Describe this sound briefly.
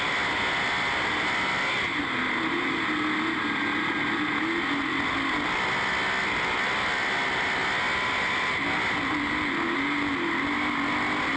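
Two-seater winged sprint car's 900-horsepower methanol-burning V8 running hard on a dirt track, recorded onboard so the engine is very loud and close. The engine note rises and falls in two stretches.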